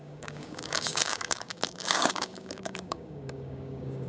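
Foil trading-card pack crinkled and torn open by hand: crackling, rustling foil with sharp little snaps, loudest from about half a second in and again around two seconds in.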